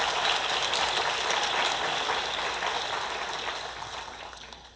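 Audience clapping in a round of applause, holding steady and then dying away over the last couple of seconds.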